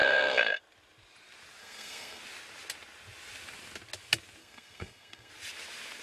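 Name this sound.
deer call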